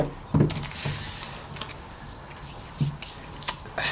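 Oreo cookies being handled and pulled apart on a tabletop: a few faint, short clicks and rubbing sounds.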